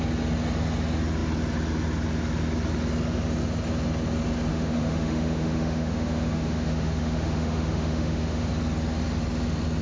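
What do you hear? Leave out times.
Light aircraft's engine and propeller running in flight, heard from inside the cockpit: a loud, even hum with steady low tones and no change in pitch.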